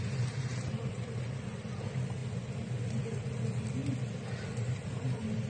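Chicken and bacon frying in oil on a homemade sheet-metal skillet over hot plates: a steady sizzle over a constant low hum.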